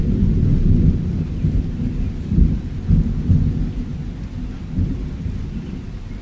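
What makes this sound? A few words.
thunder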